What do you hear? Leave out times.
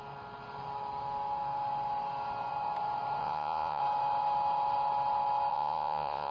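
HB3000+ vibratory stress relief exciter, an electric motor clamped to a welded steel workpiece, running with a steady hum of several level tones from the motor and the vibrating steel.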